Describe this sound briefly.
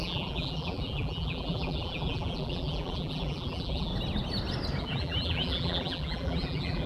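A dense chorus of many birds chirping and trilling at once over a steady low rumble of background noise, with one short held whistle late on.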